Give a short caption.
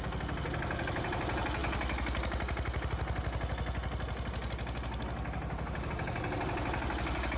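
Mahindra Yuvraj 215 tractor's single-cylinder diesel engine running with a rapid, even knocking beat.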